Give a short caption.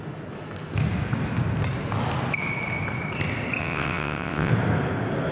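Badminton rally on a wooden sports-hall court.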